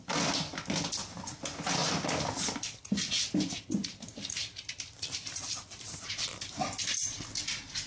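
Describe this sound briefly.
Large plastic dog food bag crinkling and rustling in irregular bursts as a dog noses and paws into it.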